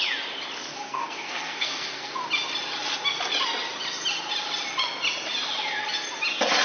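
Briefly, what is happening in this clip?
Wild birds chirping and calling: many short high notes throughout.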